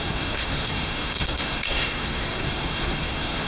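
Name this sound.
clinks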